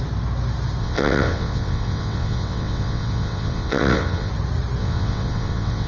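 Small hammer striking a narrow, chisel-like steel tool held upright in wood: two sharp taps about two and a half seconds apart, each driving the edge down to sever the wood grain for a stringing-inlay channel.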